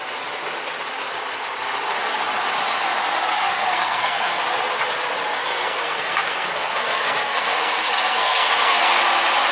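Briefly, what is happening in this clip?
Lionel postwar 209 New Haven Alco FA diesel running on three-rail O-gauge track.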